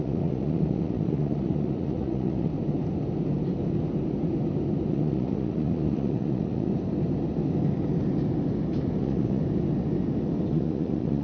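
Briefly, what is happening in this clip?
Steady low roar inside a jet airliner's cabin at cruise: engine and rushing-air noise, even and unbroken throughout.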